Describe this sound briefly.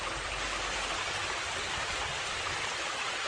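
Mountain stream running steadily.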